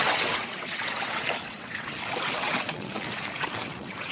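Water sloshing and splashing as a person wades through shallow floodwater, pushing a small boat loaded with bamboo fish traps. Steady, with no single loud event.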